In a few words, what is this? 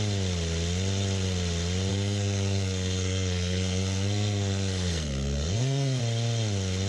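chainsaw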